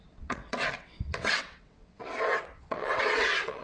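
Spatula scraping cream-cheese filling out of a mixing bowl: a few short knocks against the bowl, then two longer scraping strokes in the second half.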